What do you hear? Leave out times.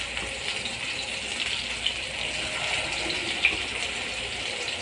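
Shami kebab patties of chana dal, chicken and potato shallow-frying in hot oil in a pan, giving a steady sizzle with small crackles.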